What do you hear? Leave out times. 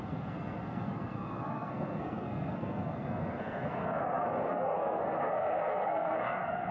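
Jet noise from an F-35A Lightning II's single Pratt & Whitney F135 afterburning turbofan as the fighter flies past in a demonstration.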